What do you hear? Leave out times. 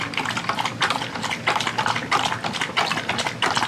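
American bully lapping water from a plastic bowl, a fast run of wet laps.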